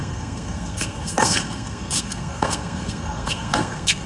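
Tennis balls being struck by rackets and bouncing on a hard court during a baseline groundstroke rally. Two loud, close racket hits come about two and a half seconds apart, one in the first half and one near the end, with fainter hits and bounces from the far end between them.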